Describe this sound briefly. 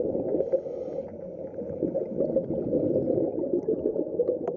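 Scuba diver's breathing through a regulator, heard underwater.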